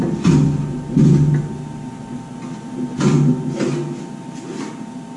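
A small sheet-steel model barn being handled and turned in the hands, giving a few light knocks and scrapes of thin metal, the loudest about a second in, over a faint steady hum.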